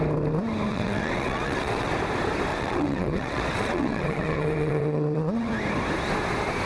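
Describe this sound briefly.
Engine of a Kyosho Inferno MP5 1/8-scale nitro RC buggy, picked up by a camera mounted on the buggy. It runs at a steady pitch for stretches and repeatedly drops and rises again as the throttle is let off and opened.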